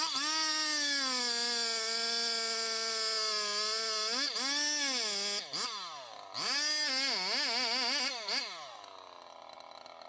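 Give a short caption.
Two-stroke chainsaw running at high revs and cutting into a large tree trunk, its pitch repeatedly sagging and recovering under load.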